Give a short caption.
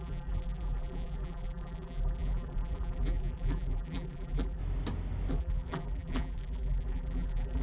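A diesel truck engine idling steadily under sharp metallic clinks and taps from work on a broken driveshaft.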